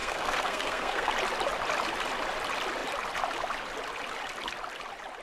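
Mountain stream flowing over rocks: a steady splashing water sound that fades out near the end.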